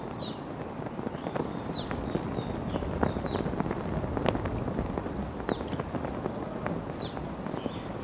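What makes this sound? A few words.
wind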